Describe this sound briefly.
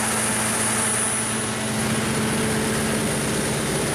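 Cummins NTA-855-G3 turbocharged inline-six diesel engine of a 350 kW standby generator set running steadily at constant speed, a loud even drone with a steady hum and whine.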